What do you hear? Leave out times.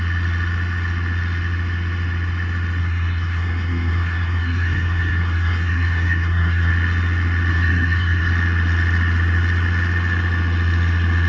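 Tractor engine running steadily under load while pulling a subsoiler through the soil, a constant low drone that grows gradually louder.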